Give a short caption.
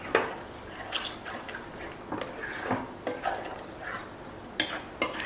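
A spatula scraping and knocking against a metal kadai as chunks of mutton in a thick, oily masala are stirred. The strokes come at irregular intervals.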